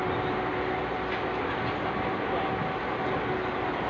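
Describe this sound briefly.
Steady drone of a ship's engines and machinery heard from on deck, with a constant two-note hum over an even rush of wind and sea.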